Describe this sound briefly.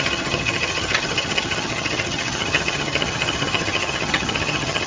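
MF Twin model steam engine running slowly on live steam, driving the belt-driven toy machines of a Jensen 100 workshop. It makes a steady mechanical running sound with scattered light clicks over a constant hiss.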